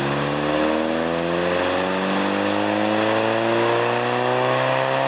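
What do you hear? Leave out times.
Honda Civic EK's engine making a full-throttle pull on a chassis dynamometer.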